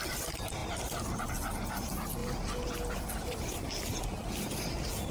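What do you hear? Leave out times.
A dog panting and sniffing as it noses through long grass, with the grass rustling against it. Birds call in the background, including a repeated low cooing.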